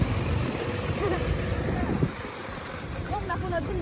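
Street traffic on a wet road: a steady low rumble of vehicle engines and tyres, with voices faintly in the background.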